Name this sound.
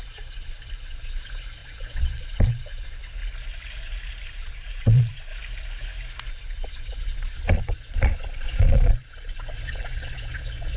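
underwater camera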